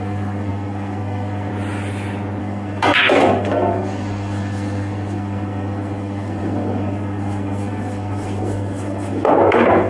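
Pool shot: the cue tip strikes the cue ball and the object ball knocks into the pocket, one sharp clack about three seconds in. Two more sharp knocks follow near the end, over a steady low hum.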